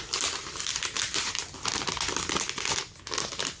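Clear plastic self-seal envelope crinkling and crackling as it is handled and turned over with crocheted coasters inside. Many short crackles, with a brief lull a little past three seconds.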